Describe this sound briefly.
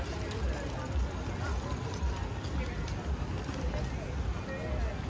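Street ambience on a pedestrian street: scattered voices of passersby, over a low, irregular rumble on the microphone.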